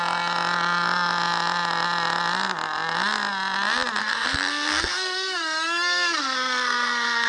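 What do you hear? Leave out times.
K&B vintage nitro glow two-stroke outboard on an RC boat catching on the starter right away and running at a loud steady high-pitched idle (a racket).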